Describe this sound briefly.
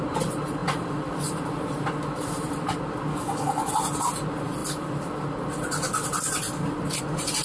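Washing up at a kitchen sink: scattered clinks and knocks of dishes and pans being handled, with scratchy scrubbing in between, over a faint steady hum.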